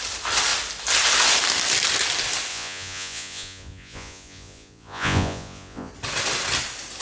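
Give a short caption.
Plastic bags crinkling and rustling in irregular bursts as bagged raw pork belly is packed into a zipper bag.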